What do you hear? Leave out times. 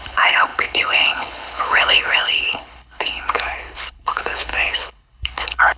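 Close-miked ASMR eating sounds: crunchy bites and chewing in many short bursts, with some soft voice sounds among them.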